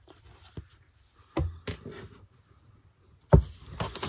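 Plastic CD cases being handled: two light knocks a little over a second in, then a louder knock followed by about a second of rattling and rubbing near the end.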